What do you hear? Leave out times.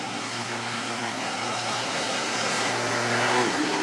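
Tohatsu 35 hp outboard motor running at speed on a small boat.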